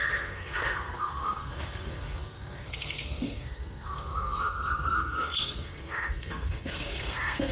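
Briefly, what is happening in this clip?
Outdoor rural ambience: a steady chorus of insects trilling in high, evenly pulsing tones, with birds chirping and calling on and off over it.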